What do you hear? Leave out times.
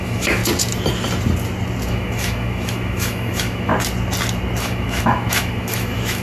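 Table knife spreading butter on slices of bread, scraping softly, with a few soft knocks.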